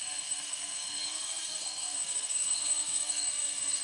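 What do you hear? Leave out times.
Heavy X8 coaxial multirotor hovering in loiter mode: the whine of its eight motors and propellers, several tones wavering slowly up and down as the motors hold position against the wind.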